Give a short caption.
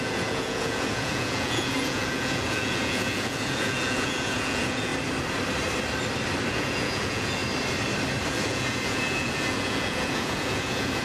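Double-stack container well cars rolling steadily past, their steel wheels running on the rails with a constant loud rumble and faint high squealing tones.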